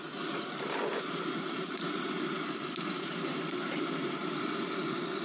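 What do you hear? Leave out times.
Small screw-on canister backpacking stove lit with a lighter.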